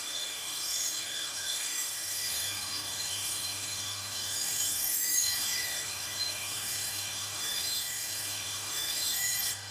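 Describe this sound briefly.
Metal turf-cutter blade being ground against the spinning sanding wheel of a shoe-repair finishing machine: a harsh, continuous grinding rasp over the machine's steady motor hum.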